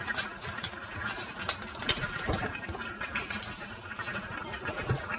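Thin plastic packaging crinkling and rustling as it is handled, with small irregular crackles and clicks.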